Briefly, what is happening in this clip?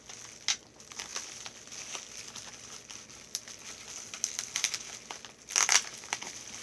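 Packaging crinkling and rustling in irregular bursts as a big bag of bottles is opened and rummaged through.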